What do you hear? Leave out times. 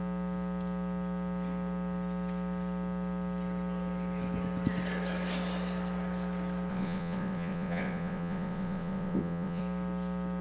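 Loud, steady electrical mains hum with a stack of overtones on the recording, with faint scattered rustles and knocks underneath.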